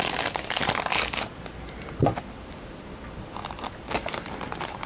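A small clear plastic parts bag crinkling as it is handled and torn open, followed by one low thump about two seconds in and a few light clicks near the end.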